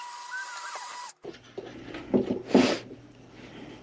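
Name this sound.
cordless drill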